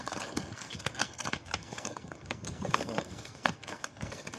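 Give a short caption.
Cardboard Funko Pop box being handled and worked open by hand: a run of irregular clicks, taps and scrapes.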